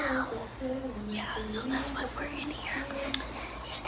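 Children whispering and speaking softly in hushed voices.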